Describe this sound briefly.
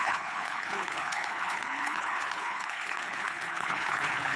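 A large banquet audience applauding, dense, sustained clapping that holds steady throughout.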